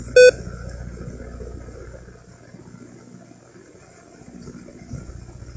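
A single short beep about half a second in, followed by faint low background rumble.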